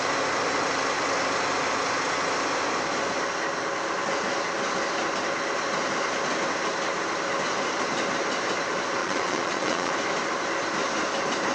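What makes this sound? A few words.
diesel locomotive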